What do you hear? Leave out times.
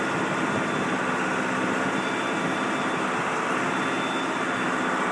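Vertical-auger feed mixer wagon running, with a steady mechanical drone from its drive and the auger churning chopped forage.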